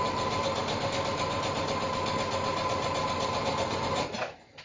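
Brother electric sewing machine stitching at a steady speed, a motor whine over rapid needle strokes, stopping abruptly about four seconds in, followed by a few light clicks.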